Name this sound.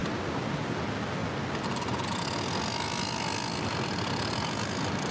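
grinder mill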